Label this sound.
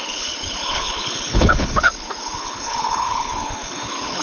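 rooster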